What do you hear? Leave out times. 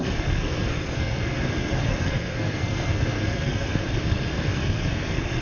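Cabin noise of an EH101 Merlin helicopter hovering with its door open: the rotor and turbines run steadily as a loud rumble under a steady high whine.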